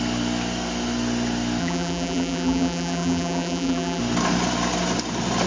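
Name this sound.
juicer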